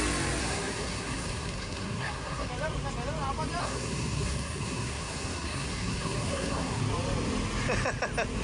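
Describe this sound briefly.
Road traffic passing close by on a wet road: a large coach and motorcycles going past.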